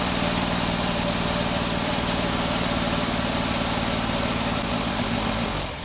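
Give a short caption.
Engine of an antique circular-saw sawmill. Its pitch drops as the large blade bites into a pine log and stays low under load.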